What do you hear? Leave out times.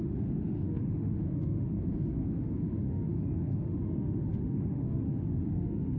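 Steady low roar of a Boeing 737-900ER in flight, heard inside the cabin at a window seat over the wing: engine and airflow noise, loud and unchanging.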